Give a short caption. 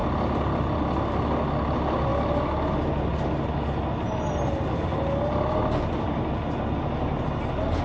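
Caterpillar C9 ACERT diesel engine of a 2004 Neoplan AN459 articulated bus, heard from inside the bus, running steadily.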